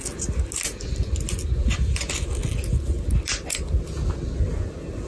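Pokémon card booster pack being opened and handled by hand: irregular crisp crinkles, snips and clicks of the foil wrapper and cards, over soft handling rumble.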